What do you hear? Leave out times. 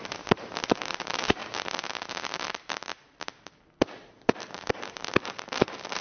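Consumer firework battery (a 'Pusteblume' cake) firing its shots: rising comet tails hissing and crackling, with many sharp bangs.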